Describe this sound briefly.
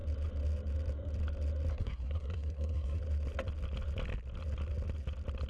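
Mountain bike riding over a sandy dirt track, heard through a handlebar-mounted camera: a heavy low rumble of wind and vibration on the microphone, with the tyres crunching and scraping over the ground and scattered clicks and rattles from the bike.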